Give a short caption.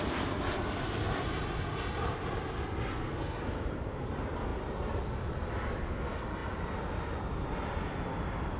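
Boeing 787 Dreamliner's twin jet engines at takeoff power as it climbs out overhead: a loud, steady jet roar with deep rumble.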